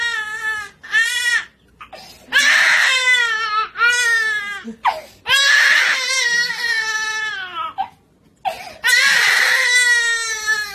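Infant crying in a run of long, loud wails, each sliding down in pitch at its end, with short pauses for breath between them.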